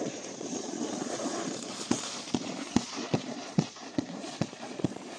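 Footsteps crunching in snow, a steady pace of about two steps a second, starting about one and a half seconds in after a stretch of rushing noise.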